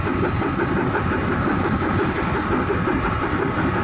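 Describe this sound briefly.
Autonomous diesel air heater running with its burner lit: a steady combustion and fan noise with a fast, even pulse.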